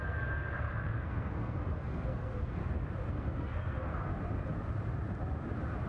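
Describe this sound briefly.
Twin rear-mounted turbofans of a CRJ regional jet at takeoff thrust as it lifts off and climbs away.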